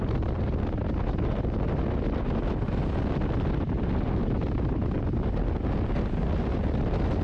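Steady wind rushing over the microphone of a camera riding on a moving motorcycle, with the bike running underneath at an even speed.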